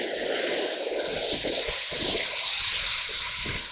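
River rapids rushing and splashing around an inflatable raft: a steady hiss of whitewater with irregular low rumbling.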